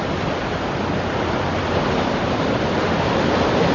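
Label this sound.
ambient noise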